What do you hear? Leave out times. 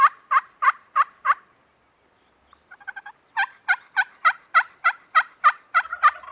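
Turkey yelping.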